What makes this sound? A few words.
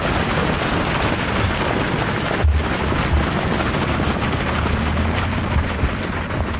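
footsteps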